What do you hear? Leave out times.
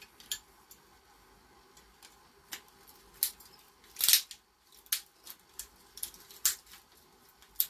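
Red-handled water-pump pliers gripping and cracking small plastic parts apart: a string of irregular sharp clicks and snaps.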